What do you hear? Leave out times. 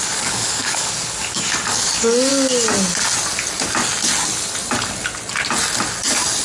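Shimeji mushrooms frying in a pan with soy and oyster sauces, sizzling steadily while a utensil stirs and clicks against the pan.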